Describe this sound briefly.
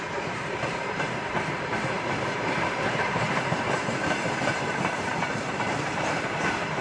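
Freight train of VL80 electric locomotives and wagons rolling past: a steady rumble with the wheels clicking over the rail joints.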